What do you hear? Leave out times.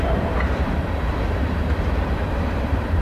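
CSX freight train of tank cars and covered hoppers rolling past: a steady rumble of steel wheels on rail.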